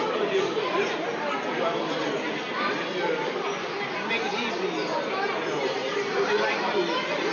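Overlapping chatter of many children and adults in a busy indoor public space, a steady babble with no single voice standing out.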